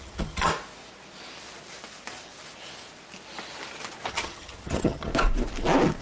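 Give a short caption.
Getting-dressed handling sounds: clothing rustling, a zipper and keys jangling in a series of short scratchy bursts.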